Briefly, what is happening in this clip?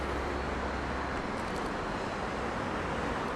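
Seoul Metro Line 2 subway train passing close by on elevated track: a steady, loud running noise of the wheels on the rails.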